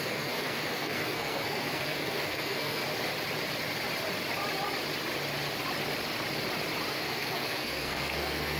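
Steady rush of running water, with a low hum coming in near the end.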